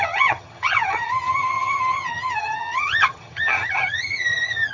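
Newborn cocker spaniel puppy crying: three short wavering high squeaks, then two long high-pitched cries, the second tailing off downward.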